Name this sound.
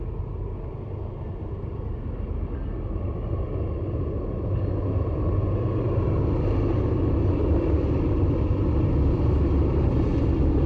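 freight train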